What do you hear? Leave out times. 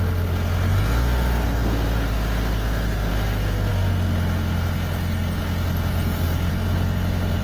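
Case 580 Super E backhoe loader's diesel engine idling steadily.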